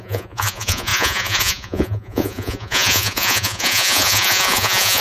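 Clear plastic wrapping crinkling and rustling as it is handled, with a few light knocks in the first couple of seconds and denser crinkling from about three seconds in.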